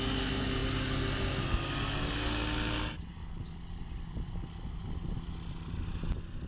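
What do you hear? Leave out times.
Quicksilver MX ultralight's two-stroke engine and propeller running as the floatplane skims across the water.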